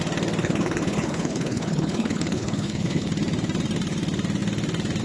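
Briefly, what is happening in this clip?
Small riverboat's engine running steadily under way, a constant drone.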